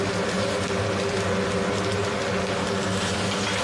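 Chopped onions sizzling in oil in a steel kadai as they are stirred with a spatula, over a steady low machine hum.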